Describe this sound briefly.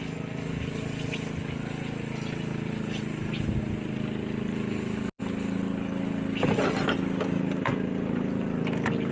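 Banana fritters deep-frying in a large pot of oil, a steady sizzle under a low steady hum like a motor running.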